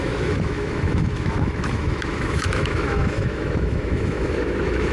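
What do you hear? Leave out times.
Steady low outdoor rumble, with scattered light clicks and knocks from footsteps and handling as the lot is walked.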